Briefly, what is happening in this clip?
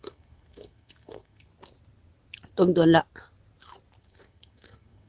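Close-up chewing of som tam (Thai papaya salad) with raw cauliflower and crisp pieces.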